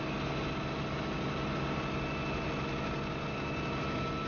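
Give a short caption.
Bell 47G helicopter's piston engine and rotor running steadily during lift-off and climb-out, heard from inside the cabin.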